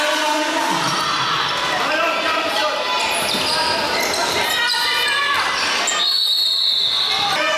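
Handball game sounds in a large hall: the ball bouncing on the court, shoes squeaking on the wooden floor and players calling out. A long, steady whistle sounds about six seconds in.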